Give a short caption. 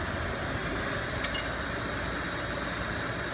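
Miyano BND-34C3 CNC lathe running through a machining cycle: a steady mechanical running noise from the spindle and cutting, with a few short clicks and knocks scattered through it.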